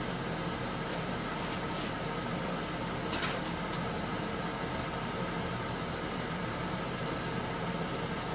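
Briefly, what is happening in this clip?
A steady fan-like drone over beef fat simmering in water in a wok, with a few faint clicks from kitchen scissors cutting the fat.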